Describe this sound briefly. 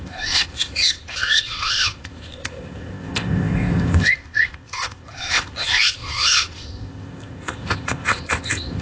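Rose-ringed parakeet (Indian ringneck) calling: short whistles that rise in pitch and quick warbling chirps that go up and down, with sharp clicks between the calls.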